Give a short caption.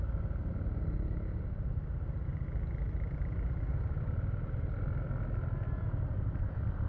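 Motorcycle riding along a road: a steady, loud rumble of wind on the microphone over the engine running.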